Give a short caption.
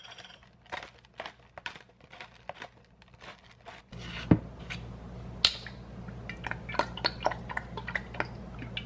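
Chopped lettuce being tossed with a wooden fork in a ceramic bowl: crisp leafy crunches and rustles with light clicks of wood against the bowl.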